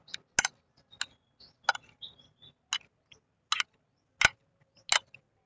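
About a dozen sharp, irregular clicks and taps of a metal spoon against a plate of fish kinilaw, spaced roughly half a second to a second apart.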